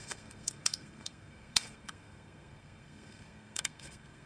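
Plastic wrap being peeled off a small cardboard box by hand: scattered crackles and clicks, several in the first second and a few more near the end.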